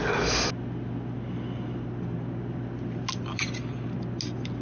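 A wet eating sound from handling and biting into marinated crab cuts off within the first second. After that only a steady low hum remains, with a few light clicks about three seconds in and again near four and a half seconds.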